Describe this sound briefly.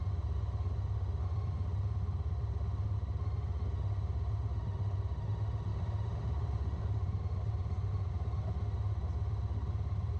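Honda ST1300 Pan European motorcycle's V4 engine running steadily, its sound mostly low-pitched.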